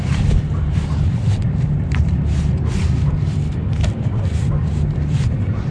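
Steady low wind rumble on the microphone, with scattered clicks and rustles as a lidded bowl of bait is opened and handled.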